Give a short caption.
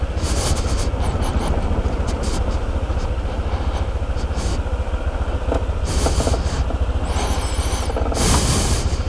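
Vehicle noise.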